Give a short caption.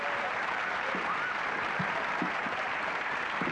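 Studio audience applauding steadily, the round of applause that greets a sitcom character's entrance.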